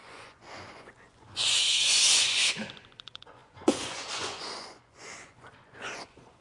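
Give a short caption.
A man's forceful, effortful exhales during a set of cable pulldowns, coming in short bursts.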